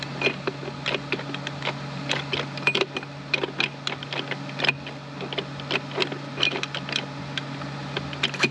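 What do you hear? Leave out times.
Irregular light metallic clicks and clinks as steel parts of a Ford 10R80 automatic transmission's gear train are worked by hand, a bearing being seated on a planetary carrier.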